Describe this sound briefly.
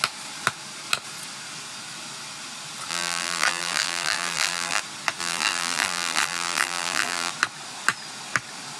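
A hatchet's poll driving a wooden stake into forest ground.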